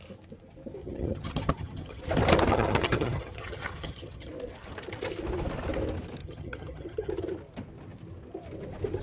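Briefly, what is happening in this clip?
Domestic pigeons cooing in a loft, with several louder bursts of noise.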